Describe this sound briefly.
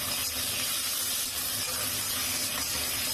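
Sliced beef frying in oil and garlic in a hot wok, giving a steady sizzle. It is stirred and tossed with a metal spatula.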